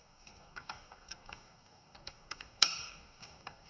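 Irregular small clicks and taps of plastic wiring-harness connectors and cables being handled and plugged together, with one sharper click a little under three seconds in.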